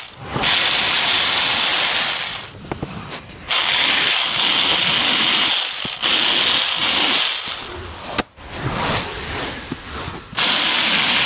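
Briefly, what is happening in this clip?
Dongcheng electric jigsaw cutting through a wooden board, its blade chattering steadily in long runs with several short breaks.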